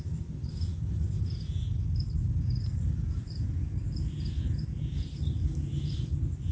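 A cricket chirping steadily, about three chirps a second, over a low outdoor rumble, with a light click near the end.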